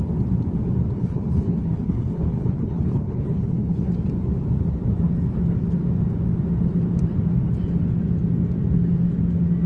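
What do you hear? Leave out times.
Airbus A330-300's General Electric CF6-80E1 turbofan engines at takeoff thrust, heard from inside the cabin over the wing as the jet lifts off and climbs.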